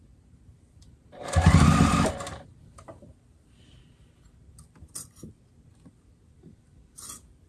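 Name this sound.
sewing machine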